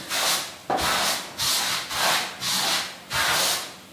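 A wide block brush's bristles sweeping limewash paint across a wall, in about six even strokes of roughly half a second each, as the edges of a third coat are feathered out.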